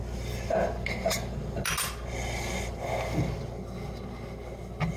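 A few light metallic clicks and clinks, the loudest about two seconds in, from a stainless steel cocktail shaker being handled.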